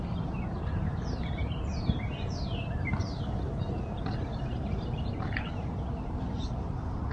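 Small birds singing: a run of quick, falling high notes about half a second in, then scattered short chirps, over a low steady background rumble.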